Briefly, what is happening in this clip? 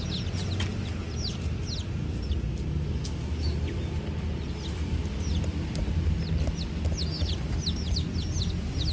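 Baby chicks peeping.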